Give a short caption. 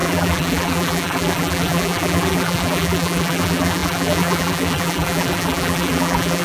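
Steady rushing and splashing of a small waterfall tumbling over rocks into a glacial lake.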